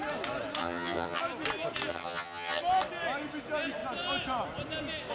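Several people's voices talking and calling at once, overlapping. Through the first half there is a run of sharp taps about three a second.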